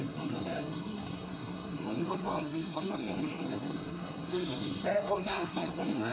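Steady roadside traffic noise from passing vehicles, with short vehicle horn toots about halfway through and again near the end.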